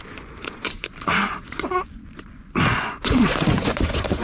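Clicks, light metallic rattles and knocks of a frog lure's double hooks being worked free from a snakehead's lips. A louder burst of rustling and scraping handling noise comes about two and a half seconds in.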